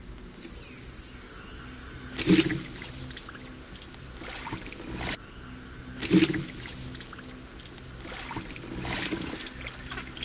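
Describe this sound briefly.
Water splashing and swirling at the surface as a hooked herabuna (Japanese crucian carp) is played close to the bank, with scattered sharp knocks.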